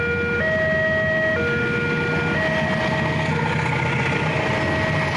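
Railway level-crossing warning alarm sounding in two alternating tones that switch about once a second, as a diesel locomotive hauling passenger coaches enters the crossing. The locomotive's engine rumble and wheel noise build from about two and a half seconds in.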